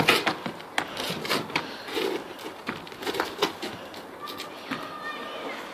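Irregular scuffs and knocks of someone climbing a brick wall onto a flat outbuilding roof: shoes scraping the brickwork and hands gripping the roof edge.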